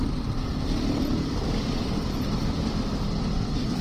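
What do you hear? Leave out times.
Off-road trail motorcycle engine running on the move, steady and loud, its note rising and falling a little with the throttle, heard close up from a camera mounted on the bike.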